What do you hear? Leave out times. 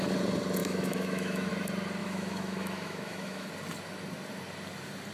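Jet boat powered by a 300 hp FNM marine diesel driving a Hamilton 212 water jet, running at speed past the shore: a steady engine note with the rush of the jet and spray.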